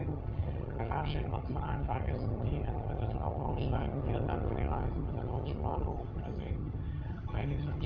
Aussteigen in der verbotenen Stadt? NIEMALS!!! / Leave the train in the Forbidden City? NEVER!!!
Durchsage, DB, Köln-Hamburg, Announcement, DB, Cologne-Hamburg